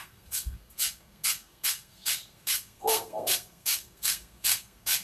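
Small trigger spray bottle misting water onto a strand of hair. It goes in a quick run of short squirts, each a brief hiss, about two to three a second, about thirteen in all.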